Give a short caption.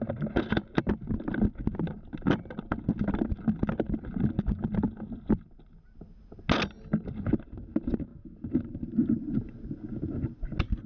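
Handling noise from an action camera mounted on a shotgun barrel as the gun is carried: steady rumbling with many irregular knocks and rubs.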